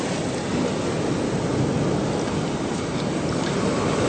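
Ocean surf washing over a rocky shore, with wind buffeting the microphone: a steady low rush.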